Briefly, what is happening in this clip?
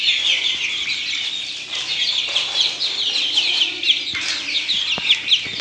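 A flock of young Australorp chickens calling continuously, many short high peeps and clucks overlapping.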